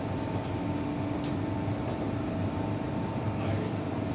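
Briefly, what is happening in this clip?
Inside an MTR M-Train car.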